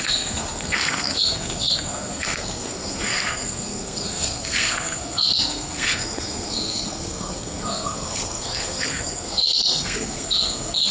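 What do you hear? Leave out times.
Night insects such as crickets keeping up a steady, high trill.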